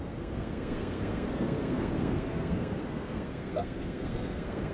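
Ocean surf breaking and washing over the sandstone rocks, a steady rushing noise, with wind on the microphone.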